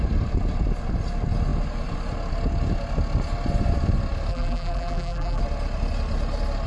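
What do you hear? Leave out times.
Farm tractor's diesel engine running steadily under load as it drives a rotary tiller through wet mud.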